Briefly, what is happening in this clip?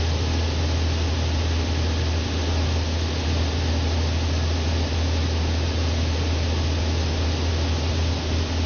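Heavy farm machinery engine running at a steady speed: a loud, even low drone with a constant hiss over it that does not change.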